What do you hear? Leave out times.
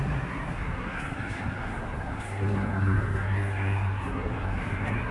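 Street traffic.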